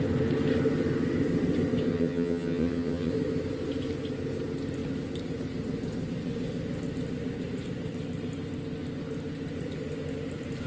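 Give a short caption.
An engine idling steadily.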